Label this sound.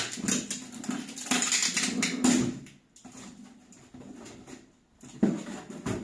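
packing tape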